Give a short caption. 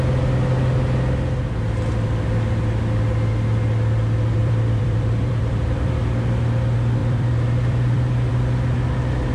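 Cessna 180's Continental O-470 six-cylinder engine and propeller droning steadily in flight, heard inside the cabin.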